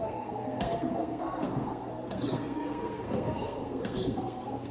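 Scattered sharp plastic clicks and taps from the buttons and steering wheel of a coin-operated kiddie ride, at irregular intervals over a steady background murmur.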